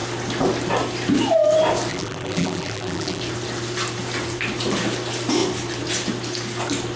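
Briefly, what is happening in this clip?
Three-week-old Labrador puppies lapping and slurping gruel from shallow pans, a busy patter of small wet smacks and clicks.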